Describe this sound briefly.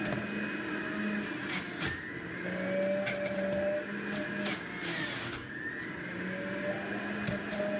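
Breville BJE510XL centrifugal juicer's motor running under load as kale and apple quarters are pushed down the feed chute.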